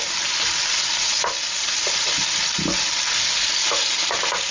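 Diced meat sizzling as it browns in hot oil in a frying pan, with a wooden spatula knocking and scraping against the pan a few times.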